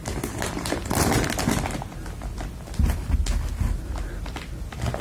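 Soft rustling and crinkling from hands rubbing a long-haired cat's fur, in scattered light crackles with a denser, louder burst between about a half and one and a half seconds in.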